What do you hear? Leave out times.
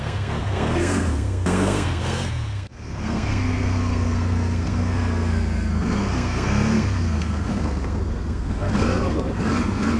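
Can-Am Outlander 570 XMR ATV's V-twin engine running under load in four-wheel drive, revs rising and falling as it climbs.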